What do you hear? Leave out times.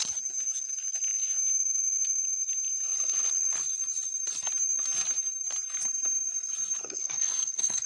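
Leaves and twigs rustling under hands.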